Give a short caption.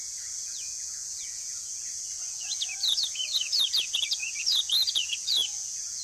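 Kecial kuning (Lombok yellow white-eye) songbirds chirping in quick clusters of high, rapid notes, loudest in three bouts.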